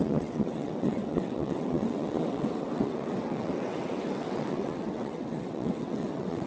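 Steady wind buffeting the microphone over the rush of sea waves washing on a rocky shore.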